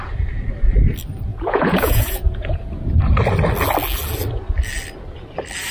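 Water splashing and sloshing in several surges as a hooked trout thrashes at the surface while it is reeled toward a float tube.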